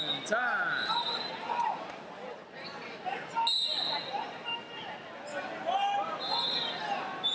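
Loud shouts as the period clock runs out, then about four short, high whistle blasts from referees in the hall over crowd chatter.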